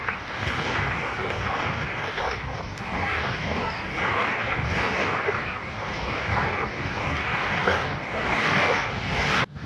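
Small waves washing and lapping over a shallow sandy shore, with wind rumbling on the microphone. The sound cuts off abruptly just before the end.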